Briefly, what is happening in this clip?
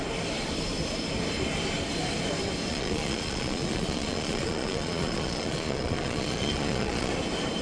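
New York City subway train running on an elevated track, heard from inside the car.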